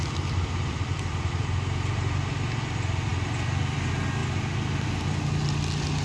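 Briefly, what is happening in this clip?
Excavator's diesel engine running at a steady, unchanging drone, with a few short crackling clicks and scrapes of rock and earth.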